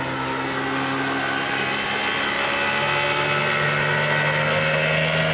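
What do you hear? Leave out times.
Small outboard motor at full throttle pushing a small boat onto the plane, slowly getting louder.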